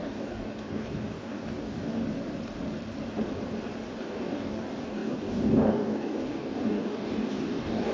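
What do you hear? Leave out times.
Thunder rumbling over a steady hiss of rain, swelling louder several times.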